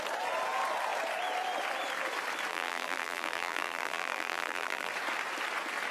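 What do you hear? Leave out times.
Theatre audience applauding steadily.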